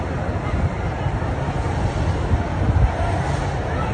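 Steady rough rumble of wind buffeting a phone's microphone outdoors, with faint distant voices under it.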